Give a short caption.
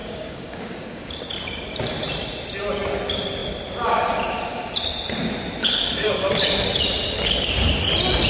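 Handball game sounds in a sports hall: the ball bouncing on the wooden court, many short high squeaks of players' shoes on the floor, and players' voices calling out, all echoing in the hall.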